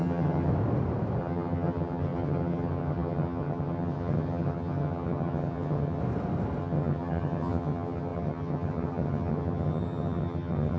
Elevated trains and panhandler on Wabash Avenue in Chicago
trains, panhandling, Chicago
11 January 2012, 18:22